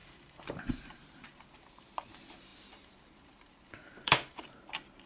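Light clicks and handling of a steelbook's plastic disc tray. About four seconds in there is a sharper plastic snap as a Blu-ray disc is pried off its centre hub.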